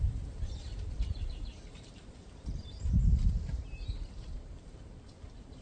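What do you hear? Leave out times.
Outdoor ambience.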